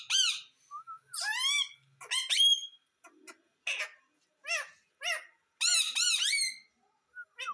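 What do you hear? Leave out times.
Rose-ringed parakeets (Indian ringnecks) squawking in a series of short bouts.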